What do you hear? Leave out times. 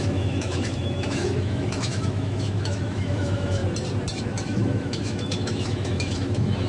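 A metal ladle scraping and clinking repeatedly against a large iron kadai as crab masala is scooped out onto a steel plate, over a steady sizzle from the hot pan.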